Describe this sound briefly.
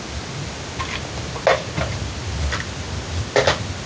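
Handling noise of plastic toy RC cars and a toy remote control on a wooden tabletop.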